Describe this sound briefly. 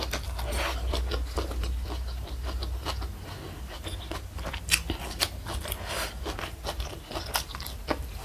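A person chewing and biting crunchy fried food close to the microphone, with many sharp crunches spread throughout.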